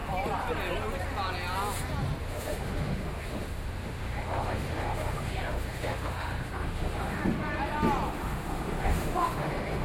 Next to the pier, Through a variety of small factories, Into the Fish Market, Traffic Sound, Hot weather
Suao Township, Yilan County, Taiwan